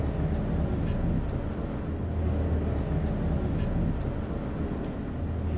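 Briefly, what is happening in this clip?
Mercedes-Benz Citaro city bus driving, heard from inside.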